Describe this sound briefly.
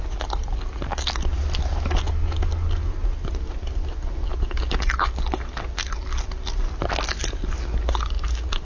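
Close-miked biting and chewing of a crisp, flaky pastry: clusters of irregular crunches and crackles over a steady low hum.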